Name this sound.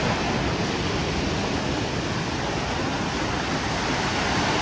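surf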